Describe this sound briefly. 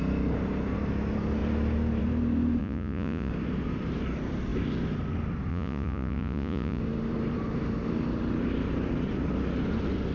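Yamaha Ténéré 700 parallel-twin engine running under way on a trail ride.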